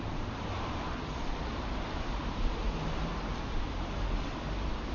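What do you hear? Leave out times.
City road traffic: a steady hiss and low rumble of vehicles passing.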